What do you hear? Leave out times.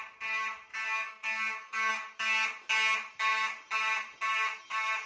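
Fire alarm horn sounding in march-time code from a Simplex 4002 fire alarm system.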